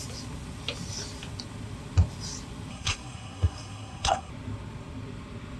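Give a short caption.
A plastic spatula tapping and scraping a nonstick frying pan while stirring soft scrambled eggs.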